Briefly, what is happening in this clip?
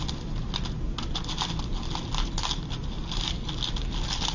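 Fingers rummaging through a tub of loose sewing buttons, the buttons clicking and clattering against each other and the plastic container in a continuous run of small, crisp ticks.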